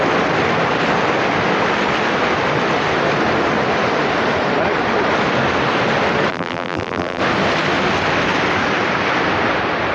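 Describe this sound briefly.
Fast river floodwater churning and surging: a steady rush of water.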